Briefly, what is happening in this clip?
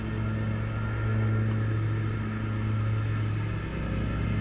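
Lawn mower's small petrol engine running steadily, its level swelling and easing as it moves.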